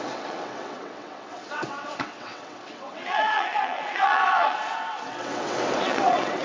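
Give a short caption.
Football match sound.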